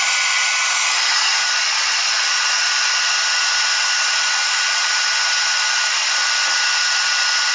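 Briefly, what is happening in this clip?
Shop vac running steadily, sucking debris out of a dryer vent duct through its hose.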